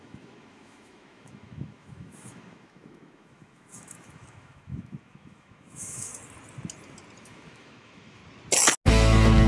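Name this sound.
river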